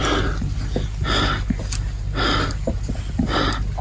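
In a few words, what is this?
breathing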